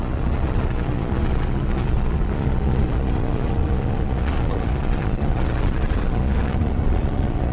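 Truck driving on a gravel road, heard from inside the cab: the engine runs steadily under a continuous rumble of tyres on gravel.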